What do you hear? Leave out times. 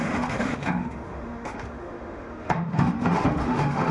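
Hammering on a steel box: irregular metal strikes and clanging.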